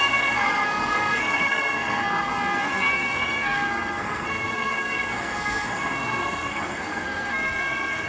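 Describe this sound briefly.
German two-tone emergency-vehicle siren (Martinshorn) alternating steadily between its high and low notes.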